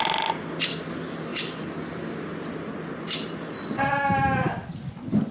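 Sheep bleating: a short bleat near the start and a longer one about three and a half seconds in, with three short, sharp high chirps between them.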